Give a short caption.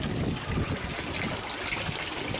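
Fountain water pouring steadily from a spout and splashing into a stone basin.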